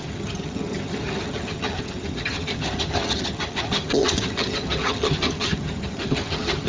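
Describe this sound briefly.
Pembroke Welsh Corgi sniffing hard for a hidden treat, a run of quick short sniffs and breaths with her nose down on slippers and carpet.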